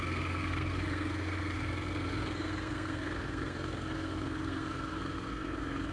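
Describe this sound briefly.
Speedboat outboard motor idling.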